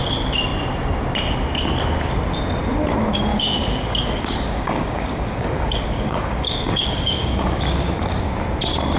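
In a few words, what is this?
tennis ball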